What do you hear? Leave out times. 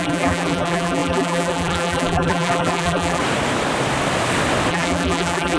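Sea surf breaking and washing in over rocks and sand, a continuous rush that swells louder a few times as bigger waves come in.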